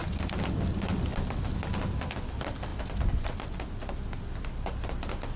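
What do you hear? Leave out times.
Thunderstorm ambience: a low rumble that swells and fades, with scattered sharp ticks and crackles throughout.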